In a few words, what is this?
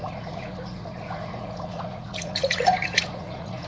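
turkey baster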